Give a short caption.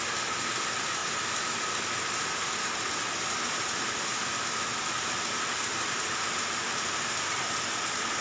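Polyester thread-making machine running steadily, its rows of belt-driven spindles and pulleys giving a dense, even whir with a steady high whine on top.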